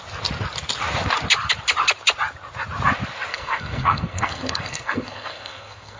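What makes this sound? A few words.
puppy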